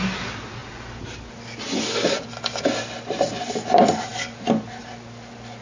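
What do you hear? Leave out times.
Wooden drawers of a pine chuck box sliding out and in, wood rubbing on wood, with sharp knocks and clicks as the drawers and the fold-down lid are handled.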